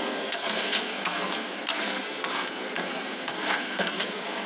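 Metal scraper working over the frozen steel pan of a fried (rolled) ice cream machine, with irregular sharp scrapes and taps about two a second over a steady hiss.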